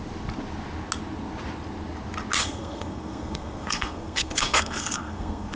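Sharp metallic clicks of a Bersa Firestorm .380 pistol being taken apart by hand. A single loud click comes about two seconds in, followed by a quick run of clicks around three and a half to four and a half seconds in.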